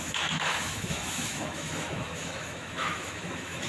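Steady mechanical noise of bakery machinery running. A short scraping clatter comes about half a second in, and a fainter one at about three seconds.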